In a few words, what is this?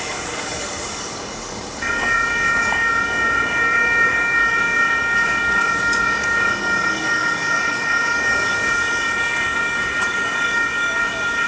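crossing bell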